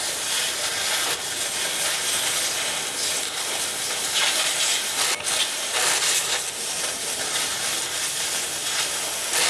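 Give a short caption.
Oxy-fuel cutting torch cutting through a steel plate, a loud steady hiss.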